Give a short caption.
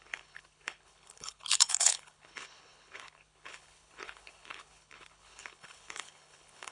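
Someone eating crispy French fries.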